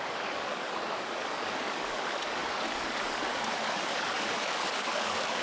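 Shallow mountain creek flowing over bedrock and stones, a steady rush of water.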